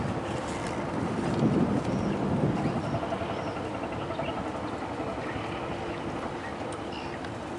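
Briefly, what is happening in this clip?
A boat engine hums steadily under rushing water and wind on the microphone.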